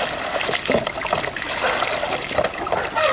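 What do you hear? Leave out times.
Water trickling and splashing.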